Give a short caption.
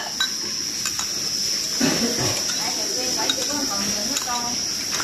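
A spoon clinking and scraping against small ceramic bowls as a blood-and-water mixture is stirred and spooned out, giving scattered sharp ticks. Behind it runs a steady high chirring of crickets.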